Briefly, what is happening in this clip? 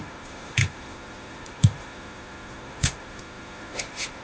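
Small plastic building bricks clicking as they are pressed together and handled.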